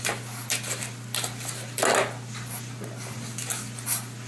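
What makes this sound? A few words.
door stop spring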